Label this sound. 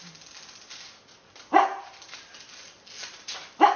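dog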